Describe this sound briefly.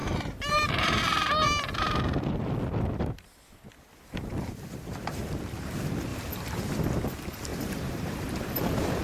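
Gentoo penguins braying.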